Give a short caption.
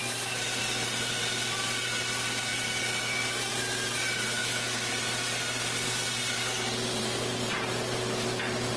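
Bandsaw running and rip-cutting a 15/16-inch white ash board along a 12-to-1 scarf slope, a rough cut to take off the bulk of the wood.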